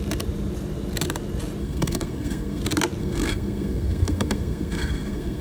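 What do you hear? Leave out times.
Small scissors snipping through a water-slide decal sheet: a faint series of short, sharp snips at irregular spacing as the blades close on the paper.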